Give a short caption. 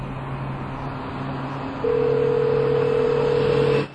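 Telephone ringback tone heard down the line.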